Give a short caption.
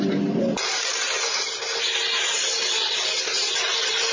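Abrasive scrubbing on a rusty cast-iron engine block.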